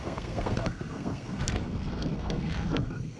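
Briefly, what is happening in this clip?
Wind buffeting a helmet-mounted GoPro and tyres rumbling over a dirt trail as a mountain bike rides downhill, with frequent sharp clicks from the helmet visor knocking against the camera.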